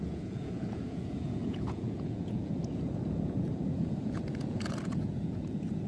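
Steady low rumble of beach ambience, with a few faint clicks.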